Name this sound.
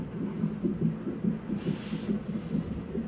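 fetal heart monitor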